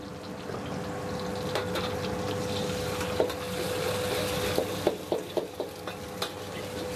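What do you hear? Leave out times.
Metal spatula scraping and clanking against a wok in quick runs of strokes while rice stir-fries with a continuous sizzle over a gas burner, under a steady hum.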